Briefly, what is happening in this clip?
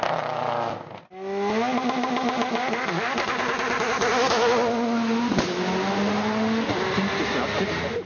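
Hill-climb race car engines at full throttle, the pitch sweeping up and dropping back as they shift up through the gears. Several separate car passes follow one another, with some sharp exhaust pops.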